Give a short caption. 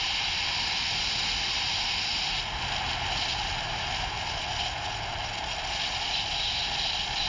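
Ducati GT1000 motorcycle on the move: a steady rush of wind noise with its air-cooled V-twin engine running underneath.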